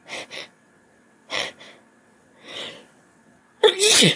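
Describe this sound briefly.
A woman's allergic hay-fever sneeze: a few short catching breaths.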